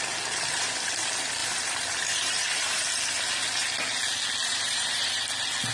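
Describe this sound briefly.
Mutton pieces cooking in their own rendered fat in a metal pot, a steady sizzling hiss as lukewarm water goes in and the pot simmers. A couple of faint knocks of a steel ladle against the pot.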